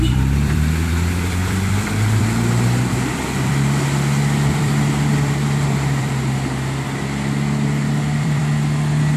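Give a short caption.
1983 Toyota pickup's engine revving hard as it churns through deep mud ruts, mud-caked tyres spinning and flinging mud.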